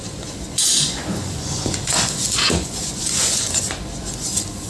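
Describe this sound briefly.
Scattered clicks, taps and short scrapes of plastic and metal laptop parts being handled and pressed into place during reassembly.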